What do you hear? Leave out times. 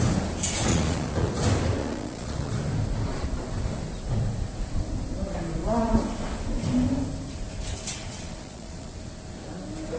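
Calves mooing several times, with a few sharp knocks scattered among the calls.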